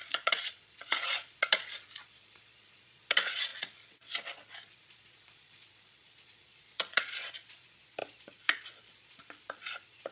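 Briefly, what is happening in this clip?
Metal spoon scraping and clinking against a ceramic bowl while stirring and scooping a thick mashed green pea burger mixture.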